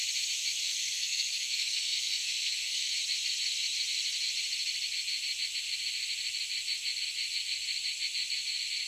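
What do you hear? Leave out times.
Chorus of singing insects.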